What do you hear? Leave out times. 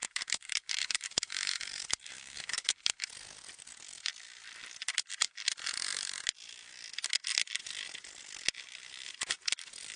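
Pencil scratching on a wooden board as lines are drawn across its face: faint, irregular scratches and small clicks.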